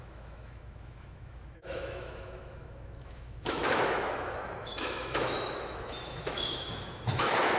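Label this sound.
squash ball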